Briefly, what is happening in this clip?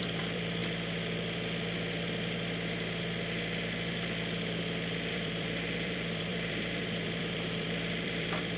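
John Deere 3032E compact tractor's three-cylinder diesel engine running steadily.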